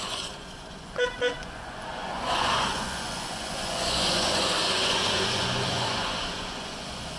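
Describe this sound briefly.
A car driving on a wet city street heard from inside the cabin: steady engine and tyre noise that swells and fades.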